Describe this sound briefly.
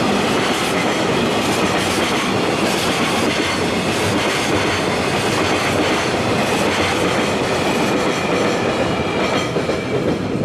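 Loaded container freight wagons rolling past, their wheels clattering steadily over the rail joints.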